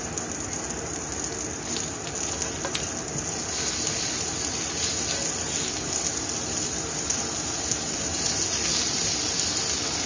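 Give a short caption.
Food frying in a hot pan.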